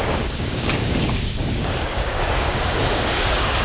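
Wind buffeting the microphone over the steady wash of breaking surf.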